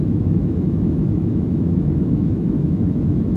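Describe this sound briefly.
Boeing 737-700 jet engines (CFM56-7B turbofans) at climb power just after liftoff, with airflow, heard inside the cabin as a steady low rumble.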